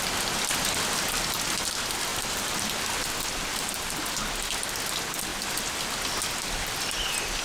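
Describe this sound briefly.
Steady hiss of rain, with many scattered drops ticking sharply throughout.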